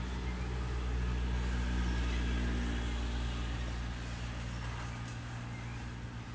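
Train rolling past: a deep rumble with a steady low hum, loudest about one and a half to two and a half seconds in, then slowly fading as the train moves off.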